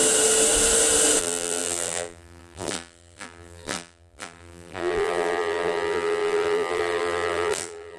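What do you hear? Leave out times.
Saeco Royal Cappuccino bean-to-cup coffee machine brewing a small coffee.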